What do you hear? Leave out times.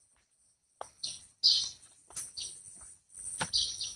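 Birds chirping in short repeated calls.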